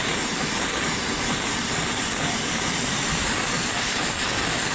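Steady, unbroken hiss of paint being sprayed.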